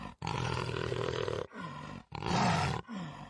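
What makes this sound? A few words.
tiger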